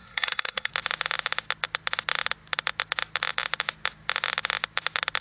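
Eberline E-140 Geiger counter with an HP-260 pancake probe clicking rapidly and irregularly, many clicks a second, at over a thousand counts per minute. It is counting rain-deposited contamination that the uploader matches to radon decay products washed out of the air.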